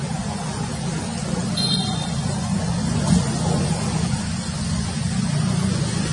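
Steady low rumble of background noise, with a brief high squeak about one and a half seconds in and a short knock about halfway through.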